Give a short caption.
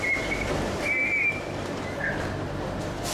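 Mexico City Metro train noise.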